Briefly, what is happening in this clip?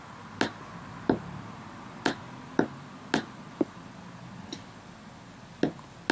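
Computer mouse clicking: about a dozen sharp single clicks at irregular intervals, a few in quick pairs.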